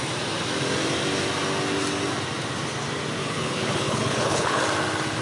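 A distant motor vehicle's engine running steadily, a faint hum over constant background hiss.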